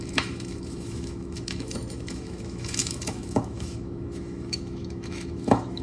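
Costume jewelry clicking and clinking as it is handled and set down: three or four short, sharp clicks, the loudest about five and a half seconds in, over a steady low hum.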